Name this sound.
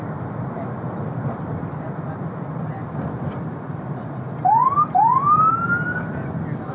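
siren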